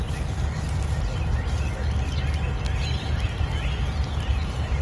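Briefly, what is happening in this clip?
Outdoor ambience: a low steady rumble that grows slightly louder, with faint high bird chirps scattered through it.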